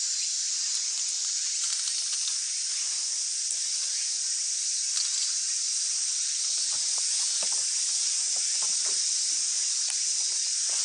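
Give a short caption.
A steady, high-pitched, hissing chorus of summer cicadas, with a few faint clicks and knocks.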